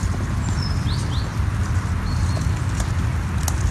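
Wild garlic leaves being plucked by hand among woodland ground plants: faint rustling and soft snaps over a low steady rumble, with a couple of short high bird chirps about a second in.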